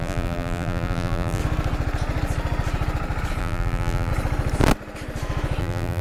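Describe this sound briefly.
Bajaj Pulsar RS200's single-cylinder engine running as the motorcycle is ridden over a rough, stony off-road track.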